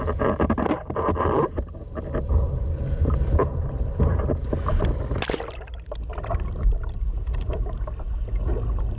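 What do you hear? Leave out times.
Wind buffeting the microphone and water rushing past a windsurf board under sail, a loud, steady rush.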